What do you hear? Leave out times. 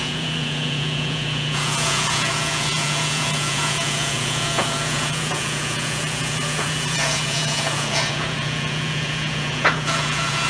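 Circular saw ripping teak boards fed along a table, the motor humming steadily underneath.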